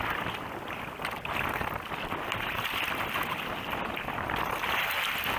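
Choppy, wind-driven water slapping and splashing against a kayak's bow in a rough chop, with wind buffeting the microphone. The splashing comes as a steady rush broken by many small slaps.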